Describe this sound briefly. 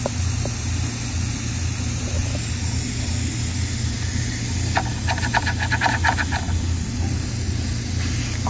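Refrigerant hissing steadily out of a leak in a Carrier unit's aluminum evaporator coil, a blowing leak that has left the system low on refrigerant.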